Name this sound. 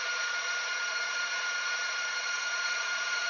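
band saw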